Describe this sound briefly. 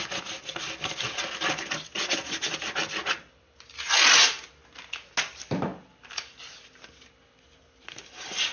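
Hands rubbing, pressing and scraping on foil-lined milk-carton board, with scattered clicks and a few louder knocks.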